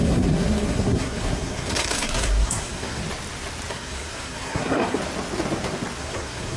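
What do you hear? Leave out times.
Heavy rain falling steadily, with thunder.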